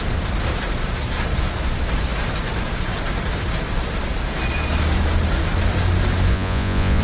黎孝公園, Taipei City - Rainy Day
Traffic Sound, in the park, Rainy Day